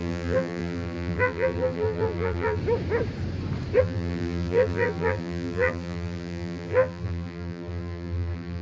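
Dog barking: a quick run of about eight short barks, then scattered single barks.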